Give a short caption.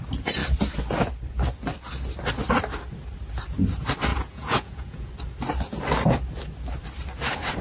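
Hands handling the plastic and metal parts of a gaming chair's backrest bracket while fitting it to the seat: scattered rustles, scrapes and small clicks.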